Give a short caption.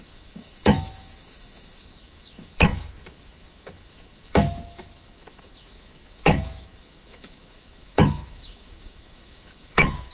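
Sledgehammer striking steel splitting wedges driven into the stone to split it.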